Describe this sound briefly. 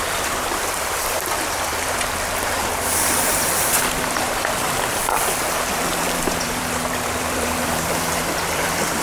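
Steady rush of a shallow, rocky river running over riffles.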